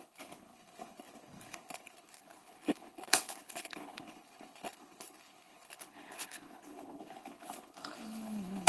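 Cardboard box packaging being handled as a foam model plane is worked free of its insert: scattered rustling and scraping of cardboard, with two sharp knocks, one about three seconds in and a louder one near the end.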